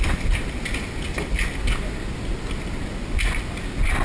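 Knife and hands working a raw sheepshead as a fillet is cut and pulled free from the carcass: faint, scattered clicks and scrapes, with two louder scrapes near the end.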